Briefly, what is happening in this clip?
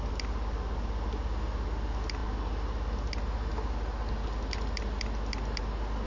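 Computer mouse clicking.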